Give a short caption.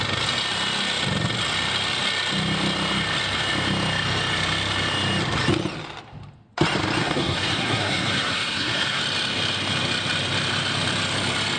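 A few light clicks and knocks of pliers on a pipe fitting.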